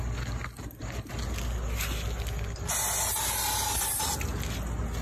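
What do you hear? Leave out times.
Aerosol insecticide can spraying into the stone wall in two hissing bursts.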